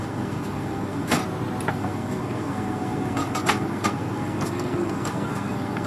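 A flat watercolour brush working on paper, giving a handful of small, irregularly spaced ticks and taps over a faint steady room hum.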